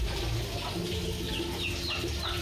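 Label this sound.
chickens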